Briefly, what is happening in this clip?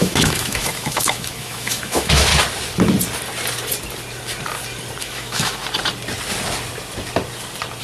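Guinea pigs chewing cucumber: a run of small wet crunching clicks.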